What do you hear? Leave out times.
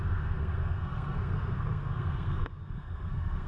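Steady rumble and rushing airflow noise inside the cockpit of an RAF Eurofighter Typhoon in low-level flight, its twin EJ200 turbofan engines running.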